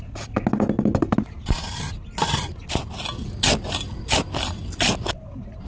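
A small scoop scraping and digging into sand: a quick run of clicks about half a second in, then a string of separate short scrapes.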